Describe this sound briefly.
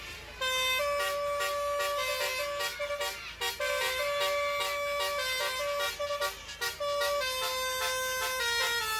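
A coach bus's roof-mounted basuri horn, a set of several air-horn trumpets, playing a tune note after note.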